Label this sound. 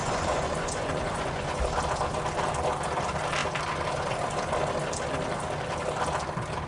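water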